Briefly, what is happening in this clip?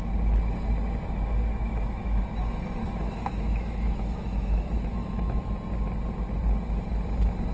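Low, steady drone inside the cabin of a 2011 Subaru STI driving at about 40 mph with the windows closed: engine and road noise mixed with the A/C running.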